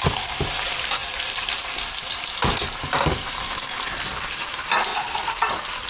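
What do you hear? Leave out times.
A few light knocks and clicks over a quiet pan.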